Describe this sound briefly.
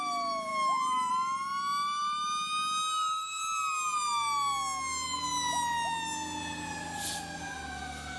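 Fire engine's Federal Q mechanical siren screaming at a high steady pitch.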